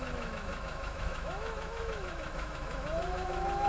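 Two cats yowling at each other in a standoff: long, drawn-out howls that slowly rise and fall in pitch, one after another, with two overlapping near the end, over a steady low rumble.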